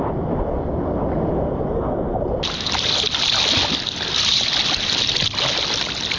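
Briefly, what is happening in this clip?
Seawater sloshing and wind buffeting the microphone of an action camera mounted on a surfboard.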